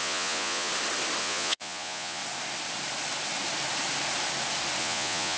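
Steady, even rushing noise of flowing water, like a nearby stream. About two seconds in there is a brief click and a short dropout where the recording is cut.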